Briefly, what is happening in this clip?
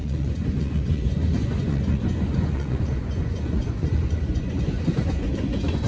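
Freight train's boxcars and tank cars rolling past: a steady rumble of steel wheels on the rails, with clicks of wheels over rail joints.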